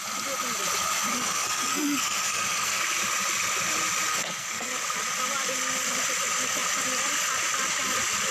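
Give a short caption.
Running water from a small forest stream, a steady rushing splash with a constant high-pitched drone over it. The sound jumps abruptly several times as one clip gives way to the next.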